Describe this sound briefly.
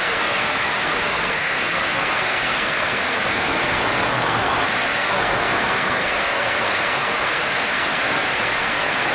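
Dirt-track stock car heard from its in-car camera: a constant, harsh, distorted hiss of engine and wind noise that overloads the microphone, with no change in pitch.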